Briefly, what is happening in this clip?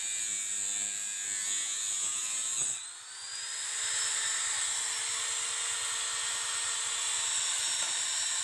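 Electric angle grinder grinding a used steel leaf spring, a steady high whine with harsh grinding as the disc bites the metal.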